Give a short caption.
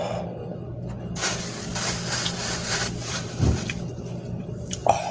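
A man breathing hard through his open mouth.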